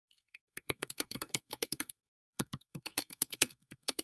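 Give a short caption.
Typing on a computer keyboard.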